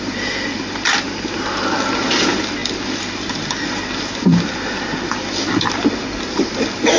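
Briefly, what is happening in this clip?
Hushed large crowd.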